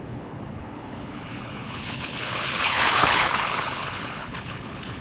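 Maverick DOHA RC truck, converted to a Hobbywing 2435 4500 KV brushless motor on a 3S battery, speeding past at full throttle: its motor and tyre noise swells to a peak about three seconds in, then fades.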